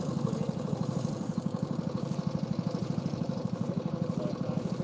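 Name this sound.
crop cutter engine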